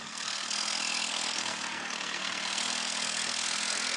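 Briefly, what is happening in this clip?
Small two-stroke engine on a motorized tricycle running under load with a steady, buzzing pitch that climbs slightly as the trike gets going.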